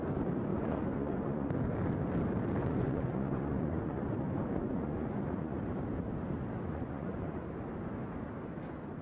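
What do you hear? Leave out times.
Explosive demolition of a row of multi-storey buildings: the sound starts suddenly as the charges fire, and the collapse follows as a long rumble that slowly fades.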